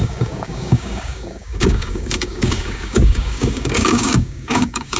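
Sharp clicks and knocks from the interior controls of a Ford Kuga being handled, the handbrake lever among them. The loudest knock comes about three seconds in, followed by a quick run of clicks near the end.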